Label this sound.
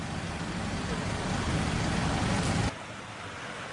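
traffic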